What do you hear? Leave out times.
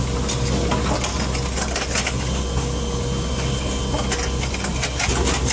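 Automated motor assembly and test machinery running: a steady hum with scattered mechanical clicks and clatter.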